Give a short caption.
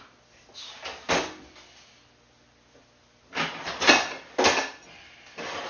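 Clatter of a kitchen range's bottom storage drawer being opened and rummaged through.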